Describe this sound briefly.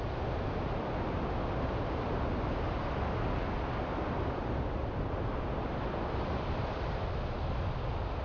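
Wind rumbling on the microphone over surf breaking on the shore.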